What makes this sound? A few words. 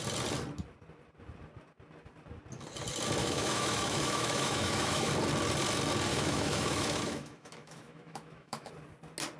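sewing machine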